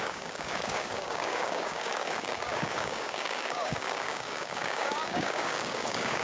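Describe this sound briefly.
Steady rustling, crackling noise of a horse being ridden along a brushy wooded trail, with leaves and branches brushing past and a few soft knocks scattered through.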